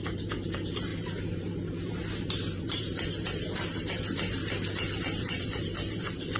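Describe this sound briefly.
Grooming scissors snipping quickly and quietly through a dog's facial hair, in runs of rapid cuts broken by short pauses.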